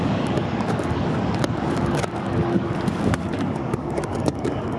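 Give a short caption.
Steady rushing of wind on the microphone with frequent sharp crackles and clicks, over the engine noise of a taxiing Boeing 777-300ER at idle.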